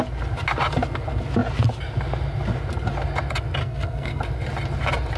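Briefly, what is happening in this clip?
A few short clicks and knocks from a power cord and network cables being handled and fitted into a PoE injector's power socket.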